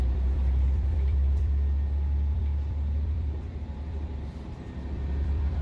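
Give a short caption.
Scania OmniCity bus heard from inside the saloon on the move: a low engine drone that swells and eases several times as it pulls and backs off, with the faint whine of its ZF automatic gearbox rising and falling in pitch.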